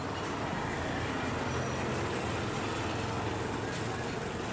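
Street traffic noise with a motor vehicle's engine running close by, its low hum swelling about one and a half seconds in.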